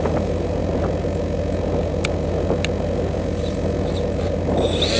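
Wind buffeting the microphone on a windy day: a steady low rumble, with a couple of faint clicks about two and three seconds in.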